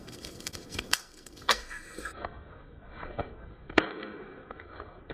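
A few sharp knocks and handling clicks, then one loud crack about three and a half seconds in: an egg being smashed on a person's head.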